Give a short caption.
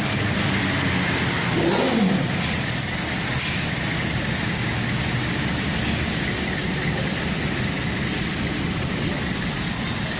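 Steady noise of an idling vehicle engine mixed with street traffic, heard from inside a minibus cabin.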